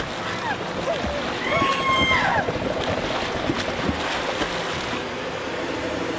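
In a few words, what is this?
underwater bubbles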